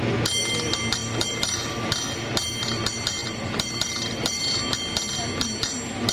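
San Francisco cable car bell rung by hand in a quick, uneven rhythm of ringing strikes, about three or four a second, starting about half a second in. A low rumble from the car running on its rails lies underneath.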